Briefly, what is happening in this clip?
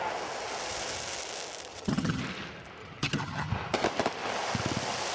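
Aerial fireworks bursting: a string of sharp bangs.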